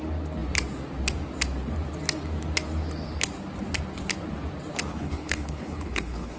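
Juggling clubs slapping into the hands as they are caught, sharp clicks at an uneven pace of about one or two a second, over a steady low hum.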